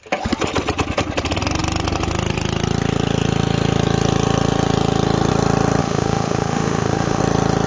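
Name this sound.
rotavator engine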